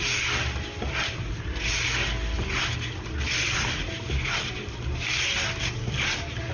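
Dry bath bomb mixture being stirred in a bowl, a soft scraping swish repeating about every one and a half to two seconds.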